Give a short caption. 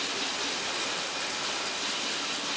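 Vintage multi-cylinder vertical stationary engine running steadily, a loud, even, fast mechanical clatter that does not change.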